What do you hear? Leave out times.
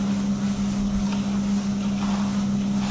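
A steady low hum, with faint scraping and rustling of hands rubbing crumbly semolina dough against an aluminium basin.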